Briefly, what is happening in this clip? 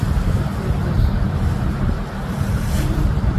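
Engine of heavy construction plant running steadily with a deep rumble.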